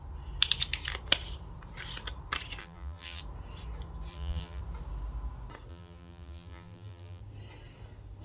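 A small glass glitter vial with a metal screw cap being handled and capped: a quick run of small clicks and scratchy scrapes about a half to three and a half seconds in.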